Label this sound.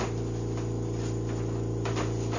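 machine hum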